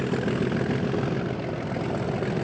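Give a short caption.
Class 37 diesel locomotive's English Electric V12 engine working hard to pull away. The engine note builds in several steps with short dips between them, and a whistle rises steadily in pitch throughout as the turbochargers spool up.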